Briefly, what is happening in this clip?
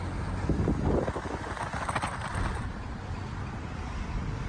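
Steady road and engine noise inside a moving car.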